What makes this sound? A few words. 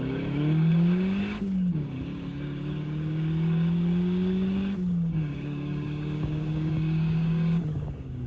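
car engine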